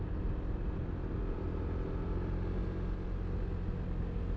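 Motorcycle running at a steady cruising speed, its engine hum mixed with wind and road noise buffeting a helmet-mounted microphone.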